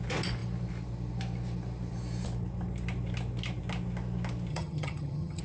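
A bowl of melted chocolate ganache knocked down onto a board about half a second in, then a spoon stirring it with light clicks and scrapes against the plastic bowl. A steady low hum runs underneath.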